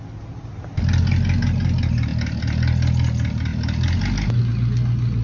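A car engine running loudly. It comes in abruptly about half a second in, and its low drone shifts to a steady, slightly higher note about two-thirds of the way through.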